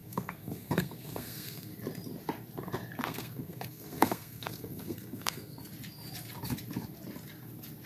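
Two puppies gnawing hard chew bones: irregular scraping and clicking of teeth on the bones, with one sharper click about four seconds in.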